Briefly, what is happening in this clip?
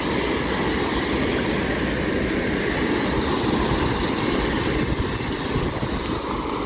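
Wind buffeting the microphone: a steady, rumbling outdoor noise with no distinct events.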